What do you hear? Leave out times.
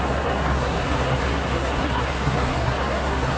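Flatbed tow truck's engine running steadily with a whine from its winch as a crashed SUV is pulled up the tilted bed.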